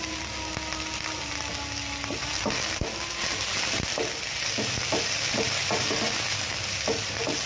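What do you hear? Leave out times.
Chopped onions sizzling in hot oil in a pan, a steady hiss.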